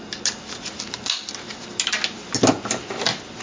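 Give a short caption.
Wire cutters snipping through the leads of a small transformer to free it from a circuit board.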